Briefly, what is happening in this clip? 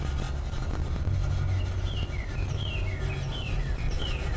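A 0000 steel wool pad scrubbing a chrome Harley-Davidson exhaust pipe, a dry scratchy rubbing that swells and fades with the strokes as it takes off burned-on rain-pant residue.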